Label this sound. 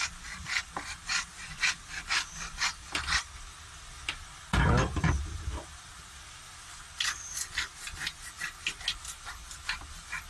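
spice grinder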